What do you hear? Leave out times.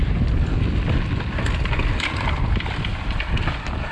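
Wind buffeting the microphone of a camera on a mountain bike ridden at speed, over a steady rumble of tyres on a dirt trail.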